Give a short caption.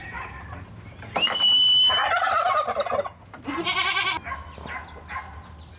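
Tom turkeys gobbling.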